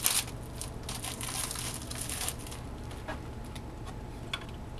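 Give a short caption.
Clear plastic shrink-wrap being torn and crinkled off a trading card box, in irregular bursts of crackling rustle, over a low steady hum.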